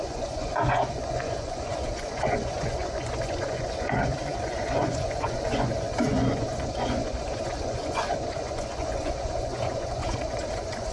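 Pan of flour-thickened onion-and-pepper gravy at a low boil, bubbling steadily, with scattered short pops every second or two.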